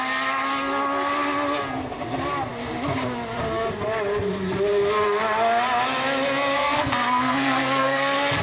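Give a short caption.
Peugeot 207 S2000 rally car's naturally aspirated four-cylinder engine at high revs.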